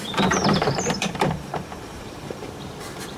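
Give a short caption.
Plastic inner tailgate trim panel of a VW Golf Mk5 being handled and offered up to the tailgate.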